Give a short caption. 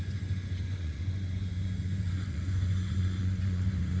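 A steady, low-pitched engine hum.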